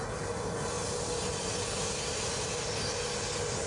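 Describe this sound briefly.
Class 060-EA1 electric locomotive pulling a passenger train away at low speed, running past with a steady hum.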